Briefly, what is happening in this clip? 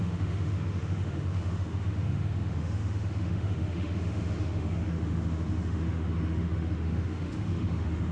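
Heavy diesel engines of a Daewoo dump truck and a Komatsu crawler bulldozer running steadily while the truck tips soil from its raised bed.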